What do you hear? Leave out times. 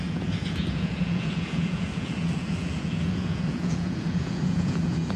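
Empty intermodal well cars of a freight train rolling past on the rails: a steady, loud rumble with a constant low hum.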